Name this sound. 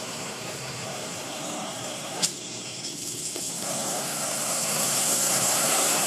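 torch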